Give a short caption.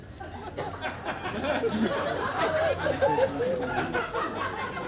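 A theatre audience laughing and chuckling at a punchline.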